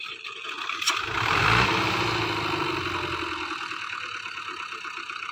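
Fiat 640 tractor's diesel engine revving up under load, loudest about one and a half seconds in, then running on and slowly easing, as it strains at a heavily loaded sugarcane trolley that is stuck.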